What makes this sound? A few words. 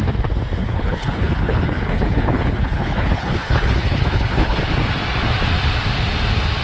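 wind noise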